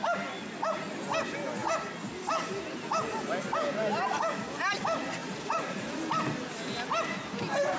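Pyrenean Shepherd barking in a steady run of short, high-pitched barks, about one bark every half second to two-thirds of a second, without a break.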